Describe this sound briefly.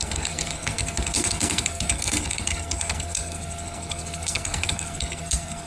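Typing on a computer keyboard: three quick runs of keystrokes with short pauses between them, over a steady background hum.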